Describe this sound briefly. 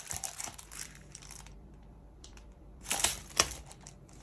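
Packaging being handled and opened: two stretches of crinkling and rustling.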